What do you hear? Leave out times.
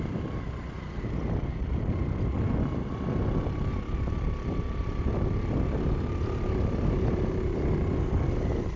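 Motorcycle engine running while the bike is ridden over a rough road, under a heavy, uneven rumble, with a faint steady whine held through most of it.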